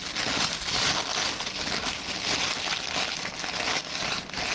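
White tissue paper crinkling and rustling continuously as hands unwrap a baseball from it, with many small crackles.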